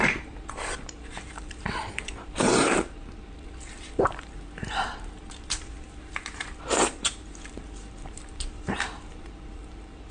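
Close-up mouth and hand sounds of eating raw red shrimp: a few short wet sucking and biting sounds at the shrimp head, the loudest about three seconds in and another about seven seconds in, with soft crackle of the shell being pulled apart and peeled between them.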